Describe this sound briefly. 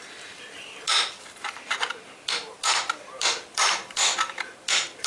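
Hammer striking a chisel set in the cut seam of a refrigerator compressor's steel shell, to split the housing in half.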